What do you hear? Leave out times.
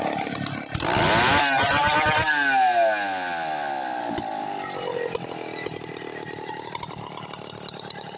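Stihl two-stroke chainsaw running.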